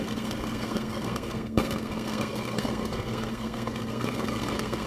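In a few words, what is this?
welder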